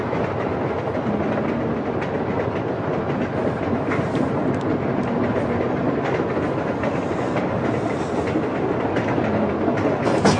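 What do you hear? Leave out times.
A vehicle's steady running rumble, with faint scattered clicks and a few short low tones.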